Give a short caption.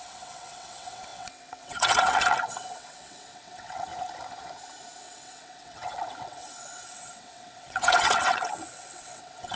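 Underwater scuba breathing.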